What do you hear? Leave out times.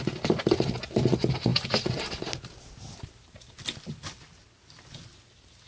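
Pet ferret scampering on a wooden floor: rapid runs of small taps and knocks in two long spells.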